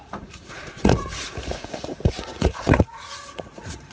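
Handling noise from a handheld phone camera being jostled and covered: a few sharp knocks and rustles, mixed with footsteps.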